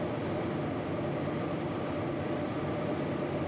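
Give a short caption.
Light-rail train running, heard from inside the car.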